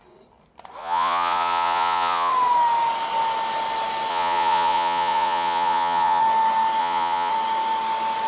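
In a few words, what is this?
hair dryer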